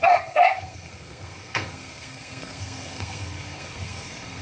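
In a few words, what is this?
puppy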